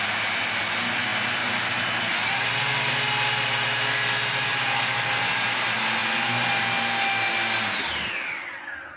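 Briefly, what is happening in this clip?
Electric thruster motors of a homemade PVC-pipe underwater drone, running out of the water.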